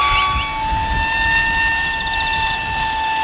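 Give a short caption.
Radio-controlled model aeroplane's motor and propeller whining steadily overhead.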